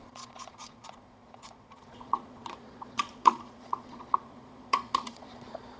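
Irregular sharp metallic clicks and ticks, several with a short ring, from a torque wrench and socket working the oil pickup tube bolts on an aluminium oil pan as they are tightened. A faint steady hum runs underneath.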